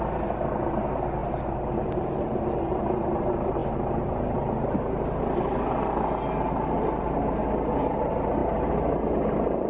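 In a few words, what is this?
helicopter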